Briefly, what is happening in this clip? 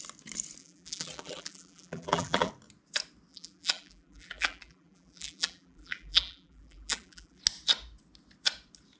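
Slime being squished, pressed and stretched by hand: a steady run of small sticky clicks and pops, with a few longer crackling stretches.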